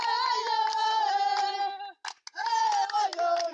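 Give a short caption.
Young voices singing a team warm-up chant together in two long sung phrases, over steady rhythmic hand clapping.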